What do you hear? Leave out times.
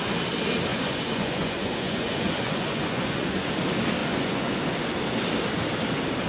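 Freight train of rail tank wagons rolling past close by.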